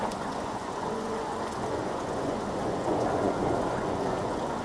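Steady rain falling, with thunder rumbling. The sound grows a little louder in the second half.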